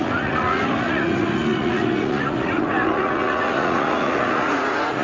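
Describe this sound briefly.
Several modified race cars' V8 engines running at racing speed, their pitch rising and falling as they pass around the oval.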